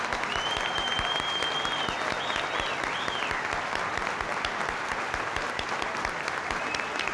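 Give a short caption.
An audience applauding steadily.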